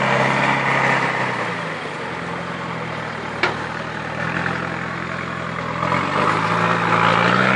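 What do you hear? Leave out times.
Land Rover 4x4 engines revving hard and dropping back as the vehicles push through a deep muddy rut and climb a mud bank; the engine pitch rises and falls repeatedly.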